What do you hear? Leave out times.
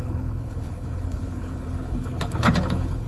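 JCB 3DX backhoe loader's diesel engine running steadily as the backhoe arm and bucket work.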